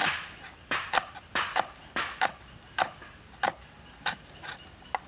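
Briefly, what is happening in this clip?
Large cleaver-style knife chopping onion on a wooden cutting board.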